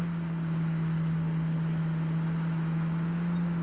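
An engine running steadily: a constant low hum with a rumble beneath it, not changing in pitch or level.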